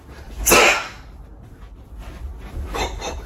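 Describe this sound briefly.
Sharp, forceful exhalations, one with each hook thrown while shadowboxing.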